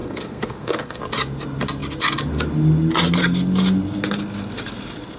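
Red cardstock box being pressed and turned in the hands: a string of light clicks, taps and rustles of card against fingers, with a faint low tone rising slightly in pitch from about a second in until near the end.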